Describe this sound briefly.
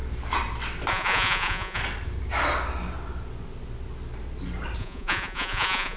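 A person moving about a small tiled room: a few short, soft swishes and breaths over quiet room tone.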